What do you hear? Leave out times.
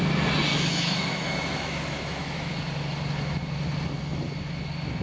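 DB Class 218 diesel-hydraulic locomotive at the rear of a double-deck passenger train running past.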